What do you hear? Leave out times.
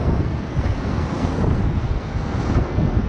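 Loud, steady rush of whitewater rapids close around a kayak, with water washing over the microphone and wind buffeting it.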